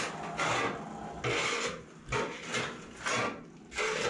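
A series of about seven short scraping strokes, unevenly spaced about half a second to under a second apart.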